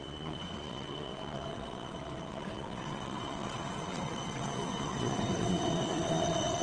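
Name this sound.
tram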